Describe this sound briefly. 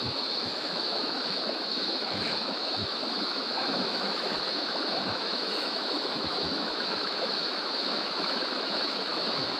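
Shallow rocky stream running over stones: a steady, even rush of water, with a steady high-pitched drone above it.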